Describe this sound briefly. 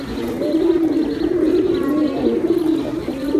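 Domestic pigeons cooing, many low coos overlapping in a near-continuous run, as a male struts and displays.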